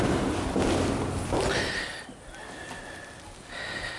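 Footsteps and scuffing on a rock floor, with a few dull thuds in the first two seconds, then much fainter movement.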